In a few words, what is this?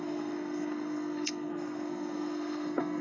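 hand tool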